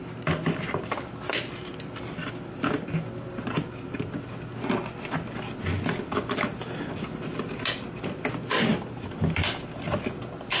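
Hard plastic clicks and knocks of a BMW S1000RR airbox being handled as a panel air filter is pressed into it and the cover is fitted over it. They come irregularly, with the loudest knocks about eight and ten seconds in.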